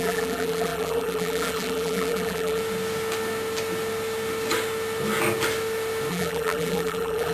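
A steady electrical hum on the recording: one constant mid-pitched tone over a faint hiss, with a couple of soft taps about four and a half and five and a half seconds in.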